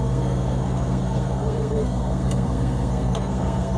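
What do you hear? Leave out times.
Jet airliner's engines and air system heard inside the cabin.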